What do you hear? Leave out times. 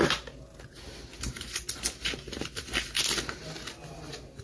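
Plastic card sleeve and clear rigid card holder being handled as a trading card is put away: on-and-off crinkling and rustling with small clicks.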